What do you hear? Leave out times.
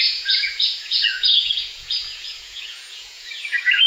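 Many songbirds calling over one another with short chirps and whistles.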